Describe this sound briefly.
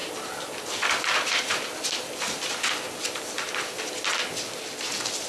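Gordon Setter puppies scrambling around their mother on a paper-covered floor.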